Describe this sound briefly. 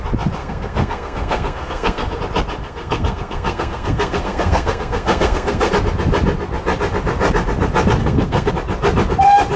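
Steam locomotive GWR 9351 approaching under steam, its rhythmic exhaust beats growing louder as it nears.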